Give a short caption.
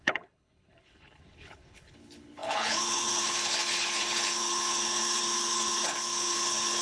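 Wooden boards knock and clatter as a slab is pulled from a stack.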